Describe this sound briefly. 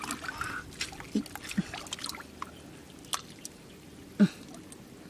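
Hands splashing and moving through shallow river water while gathering clams, with scattered small splashes, drips and clicks of shells and stones.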